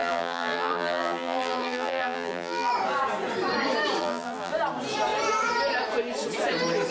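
Crowd chatter: many people talking at once in a large hall, with their voices overlapping steadily.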